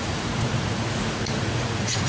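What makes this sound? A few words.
ferro rod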